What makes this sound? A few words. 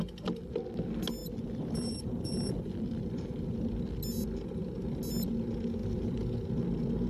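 bicycle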